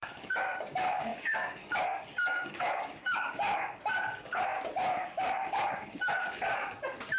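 A dog yipping over and over, high-pitched, about two yips a second. The yipping cuts off suddenly near the end.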